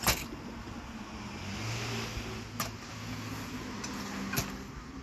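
A motor vehicle passing on a nearby street: a low engine hum and road noise swell for a couple of seconds and then fade. Three sharp clicks or knocks stand out above it, the first being the loudest.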